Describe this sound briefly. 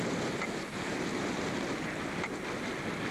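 Steady wind rushing and buffeting on the camcorder microphone, with a few faint ticks.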